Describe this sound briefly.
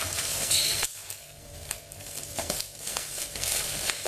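Plastic wrapping and packing tape being torn and crinkled open by hand, in irregular crackles and rustles.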